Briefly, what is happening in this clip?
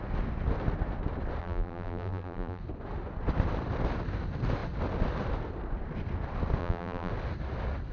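Car driving noise picked up by a dashcam inside the cabin: a steady rumble of engine and tyres on the road, with wind noise on the microphone.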